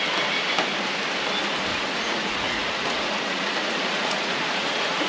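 Rain falling: a steady even hiss with a few faint drop ticks.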